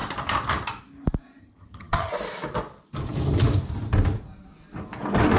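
A dishwasher's wire rack rattling as it is slid and wheel trims clatter against it while being set into it, in several bursts of rattling and knocks.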